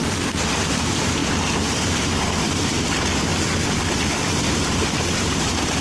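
Wind buffeting the microphone and water rushing past the hull of a sailboat under way, with a low steady engine hum underneath.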